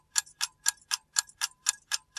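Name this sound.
clock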